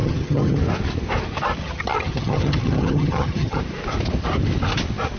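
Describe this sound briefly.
Golden retrievers panting and moving about excitedly.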